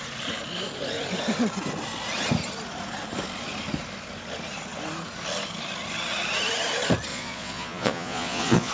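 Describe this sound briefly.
Electric radio-controlled off-road cars driving on a dirt track: high motor whine rising and falling in pitch with the throttle over a haze of tyre and gravel noise, broken by several sharp knocks of landings or hits.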